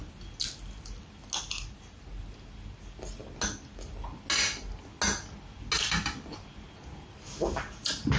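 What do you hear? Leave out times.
A metal spoon and fork clinking and scraping on a plate as rice and meat are scooped up, in irregular light clicks, with chewing between bites.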